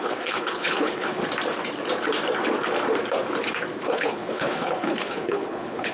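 A St. Bernard and a Siamese kitten eating from the same plastic bowl: irregular crunching and chewing, with small clicks of food against the bowl, several a second.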